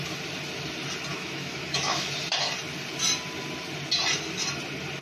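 Fried chicken pieces sizzling in hot oil in a kadai while a metal spoon scrapes and clinks against the pan several times, scooping the pieces out.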